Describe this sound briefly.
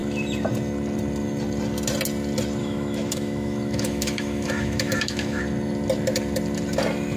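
Corn kernels popping in a street popcorn machine's kettle: scattered sharp pops at irregular intervals.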